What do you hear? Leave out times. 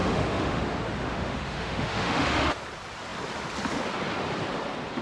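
Small waves breaking and washing up a pebble beach, with wind buffeting the microphone.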